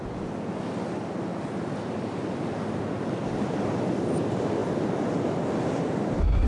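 Sea surf washing in steadily, with some wind, swelling up gradually. Two short clicks right at the start and a loud low thump shortly before the end.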